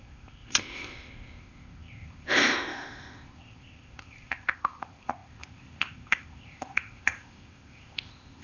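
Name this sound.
breathing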